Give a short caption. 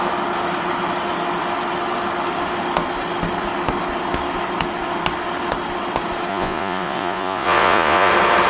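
A Lucas horizontal boring mill running steadily.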